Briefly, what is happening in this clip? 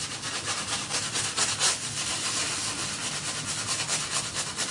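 Omega boar-bristle shaving brush scrubbing back and forth over a shaved scalp, a rapid, rhythmic bristly rasping as shaving soap is worked into lather on the head.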